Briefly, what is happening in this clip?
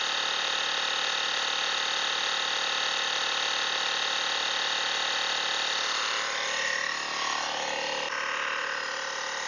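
MyTVS 3-in-1 12-volt portable tyre inflator running, its small electric piston compressor pumping air into a car tyre. It makes a steady, even machine hum.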